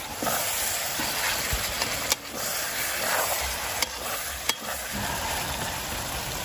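Chicken curry sizzling in a large steel kadhai while a long metal ladle stirs it, with a few sharp clicks of the ladle against the pan.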